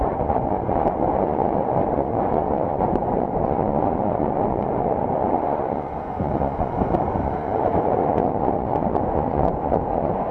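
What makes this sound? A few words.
wind noise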